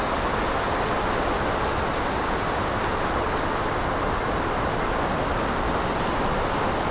Woodcote, UK - Greenmore Ponds 10.30pm
The wind blowing through the birch woodland, distant train, plane and traffic noise predominate. Less obvious is the constant high pitch popping sound of bubbles on the surface of the pond. The occasional quacking of a duck, creaking of trees in the breeze and train whistle from the mainline down the hill in Goring and Pangbourne can also be heard. A car from Long Toll turns into Greenmore at the end of the recording. Tech notes: spaced pair of Sennheiser 8020s at head height recorded onto SD788T with no post-pro.